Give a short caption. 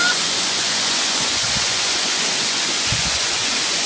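Waterfall: a steady rush of water falling over rock into a pool.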